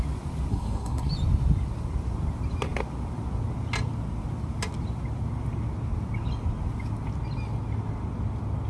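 A low steady rumble with faint bird chirps and a few sharp clicks.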